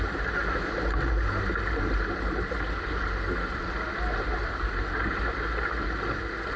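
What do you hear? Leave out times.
Wind buffeting the microphone with a continuous low rumble, over water rushing and splashing along the hull of a sailboat heeled under sail, with a few brief sharper splashes or knocks.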